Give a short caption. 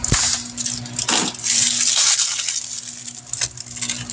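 Clicks and crinkling of a clear plastic clamshell package being opened and handled, with new engine lifters clinking inside it. A low steady hum runs underneath.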